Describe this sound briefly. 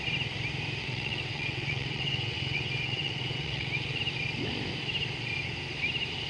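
Dusk chorus of many small calling animals at a waterhole: a steady high chirring made of countless short chirps.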